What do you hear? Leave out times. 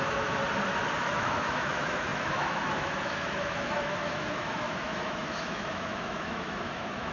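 Rubber-tyred Sapporo subway trains in an underground station.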